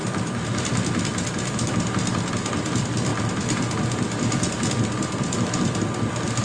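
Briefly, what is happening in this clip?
Computer mouse scroll wheel clicking in quick runs as a list is scrolled, over a steady low hum.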